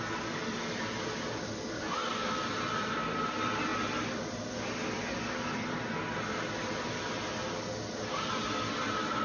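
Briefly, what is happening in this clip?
Flatbed printer printing: a steady fan-like hiss runs under the print carriage as it sweeps back and forth.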